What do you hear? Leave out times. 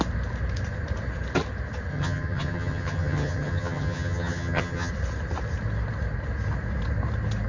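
A car passing on a road nearby.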